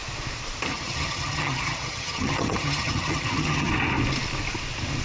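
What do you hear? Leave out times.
Fish being handled in a boat hold heaped with fresh catch.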